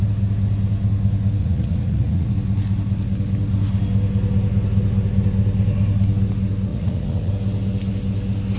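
Van engine idling: a steady, unchanging low hum.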